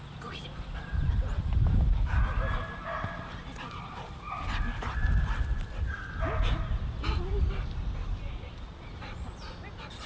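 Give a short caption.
A Boxer mix dog vocalising in short bursts as it plays.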